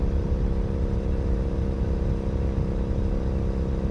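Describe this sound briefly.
2012 Triumph Bonneville SE's parallel-twin engine running through a British Customs Predator aftermarket exhaust, recorded close to the exhaust while riding.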